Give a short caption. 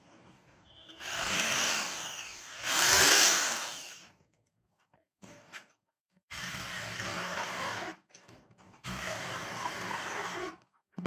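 Electric drill running in two loud bursts whose pitch sweeps up and down.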